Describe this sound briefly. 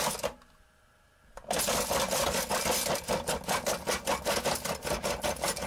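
Belt-driven meat grinder running with marbles inside: a loud, fast clattering and rattling of the marbles against the auger and steel housing.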